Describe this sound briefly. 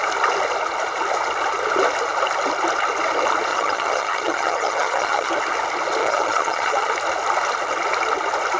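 Shallow, stony river running steadily, a constant rushing and gurgling of water over rocks.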